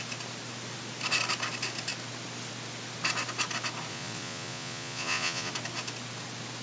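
Brown felt-tip marker scribbling on paper, shading in short faint bursts of quick back-and-forth strokes, about one burst every two seconds, four in all.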